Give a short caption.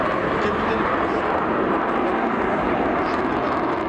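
Military jet aircraft flying overhead.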